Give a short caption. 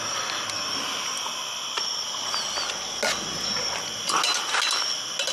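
Metal tongs knocking and scraping against a small stainless steel pot as sauced squirrel pieces are turned.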